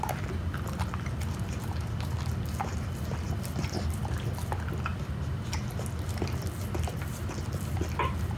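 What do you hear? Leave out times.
A pit bull biting and chewing on half a raw chicken, with irregular sharp crunches and gnawing noises, over a steady low hum.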